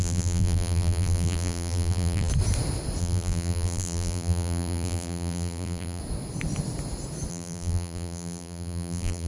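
Steady high insect trill with a few brief high bird chirps and ticks, loudest near the start and about three and a half seconds in, over a low, uneven rumble.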